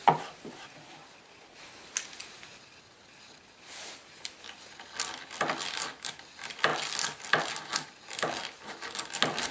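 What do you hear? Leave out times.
Hand-cranked drill boring through a clamped stack of thin wooden plates: irregular scraping and crackling as the bit cuts the wood.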